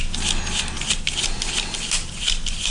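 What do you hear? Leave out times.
Small screwdriver turning out the tiny screws of a copper-clad plate: many faint ticks and small metal scrapes.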